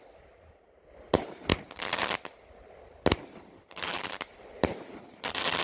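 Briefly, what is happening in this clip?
Competition Fireworks Grape Soda, a small 7-shot consumer cake, firing.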